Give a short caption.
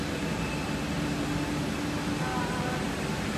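Steady machinery drone with a constant low hum from a running industrial supercritical CO2 extraction plant.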